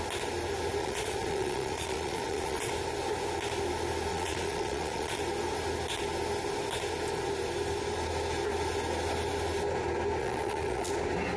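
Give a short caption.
Andeli inverter TIG welder in its pulsed cold spot-welding mode, fusing stainless steel exhaust tubing without filler rod.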